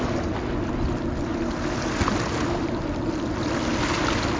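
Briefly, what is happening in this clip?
Wind buffeting the microphone over choppy water lapping along the shore.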